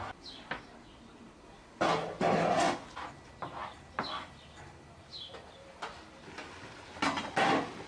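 Serrated knife cutting through a thin rolled dough sheet on a wooden board, the blade scraping and knocking against the wood in a few short strokes. Near the end comes a louder metallic clank of an aluminium pot lid being lifted.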